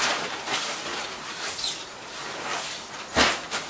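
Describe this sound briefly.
Soft grass broom sweeping a floor in irregular swishing strokes, with plastic bags rustling as they are shifted aside and a few sharp knocks.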